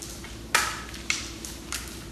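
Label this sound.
crutches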